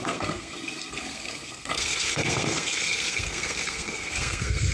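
Water from a garden hose running and splashing into an aluminium pot and a plastic basin, with a couple of sharp knocks at the start as the basin is set down.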